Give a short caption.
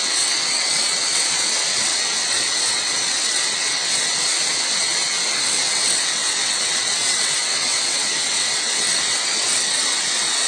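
Esky Co-Comanche coaxial electric RC helicopter in flight: a steady high motor whine over the rushing hiss of its twin rotors, its pitch wavering slightly.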